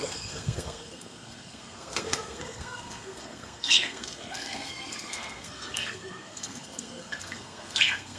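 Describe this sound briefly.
Budgerigars chirping and chattering, with brief wing flaps as they jostle each other.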